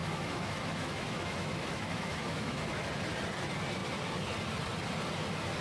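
Steady din of a pachinko parlour: the noise of many machines blended into one even wash of sound.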